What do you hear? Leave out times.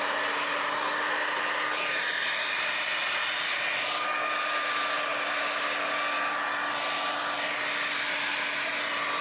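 Handheld hair dryer running steadily, a rush of air over a steady motor whine, blowing wet acrylic pour paint across a canvas.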